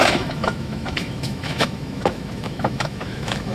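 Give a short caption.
Sandstone blocks and a hand truck's steel toe plate knocking and scraping on stone paving as a block is shifted onto the truck. A string of knocks.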